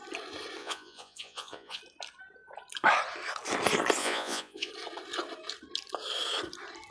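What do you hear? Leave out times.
A person eating mutton curry by hand close to the microphone: wet chewing and slurping in irregular bursts, with small clicks and smacks.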